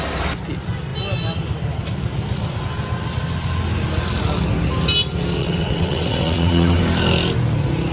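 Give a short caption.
Road traffic: motor vehicles running and passing, a steady low rumble, with voices now and then.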